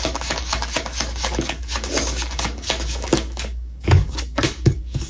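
A tarot deck being shuffled by hand: a rapid, dense run of card flicks and rustles, then a few separate louder taps in the last couple of seconds.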